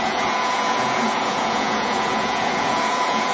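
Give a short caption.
Vacuum cleaner running steadily: an even rush of air with a constant high whine.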